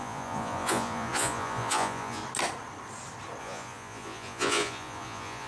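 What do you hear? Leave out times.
Homemade glue slime being kneaded and stretched by hand, giving a run of small sticky clicks.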